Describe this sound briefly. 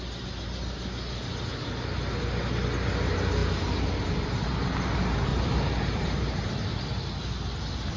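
Road traffic.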